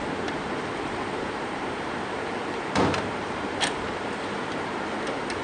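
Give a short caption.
Scattered small clicks and knocks of a round metal sensor connector plug and a tool being handled and fitted against a panel socket.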